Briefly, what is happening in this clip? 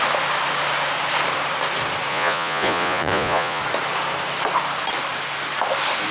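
Sliced mushrooms and vegetables sizzling steadily in an oiled frying pan over a gas flame.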